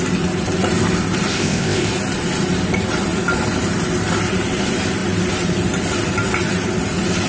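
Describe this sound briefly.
Chicken pieces and fried potatoes sizzling in oily masala in a steel pot while a steel spatula stirs and scrapes through them, with a few light clinks of spatula on pot.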